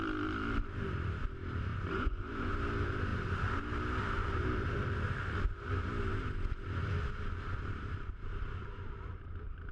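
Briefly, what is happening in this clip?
Dirt bike engine heard from on the bike, repeatedly revving up hard and backing off as it is ridden around a motocross track, with wind rushing over the microphone.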